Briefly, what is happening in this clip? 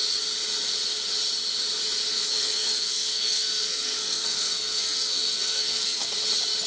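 Medical helicopter's turbine engine running steadily.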